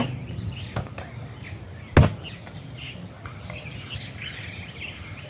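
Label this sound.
outdoor ambience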